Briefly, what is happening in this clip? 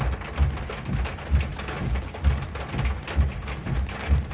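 Heavy rain and rushing floodwater making a steady hiss.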